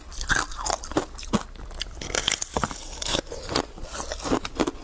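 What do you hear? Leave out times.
A person biting and chewing a slab of ice frozen with passion fruit pulp and seeds: continuous crunching and crackling as the ice breaks between the teeth.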